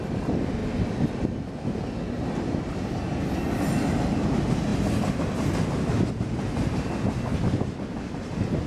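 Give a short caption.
Double-stack container train rolling past: its well cars rumble steadily, with wheels clattering over the rail joints. A faint, thin, high squeal comes in now and then.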